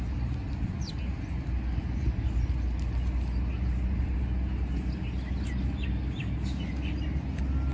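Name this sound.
birds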